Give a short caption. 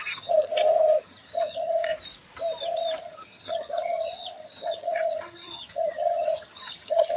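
Birds calling.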